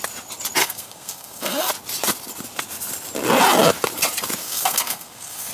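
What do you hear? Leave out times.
Things being handled: an irregular run of sharp clicks and knocks.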